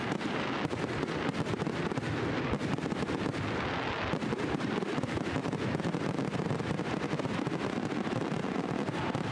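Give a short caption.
Professional aerial fireworks display in a dense, continuous barrage: many shell bursts overlapping into a steady rumble of bangs and crackle with no pause. Louder spells of crackling rise out of it several times.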